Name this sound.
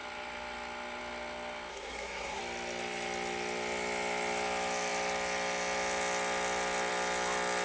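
espresso machine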